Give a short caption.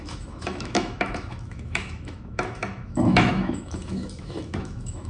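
Mouth sounds of a man eating mutton rice and curry with his fingers: chewing and lip-smacking, in irregular clicks and smacks with no steady rhythm.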